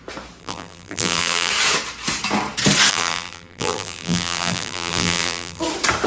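Rustling and scraping of packing material, the foam sheet wrapping a boxed tabletop, cardboard and polystyrene blocks, being handled. It starts about a second in, with irregular knocks and scuffs in between.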